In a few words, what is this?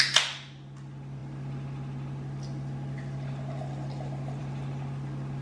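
beer can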